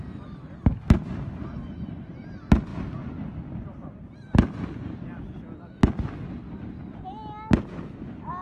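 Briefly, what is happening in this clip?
Aerial fireworks shells bursting, about eight sharp bangs at uneven intervals.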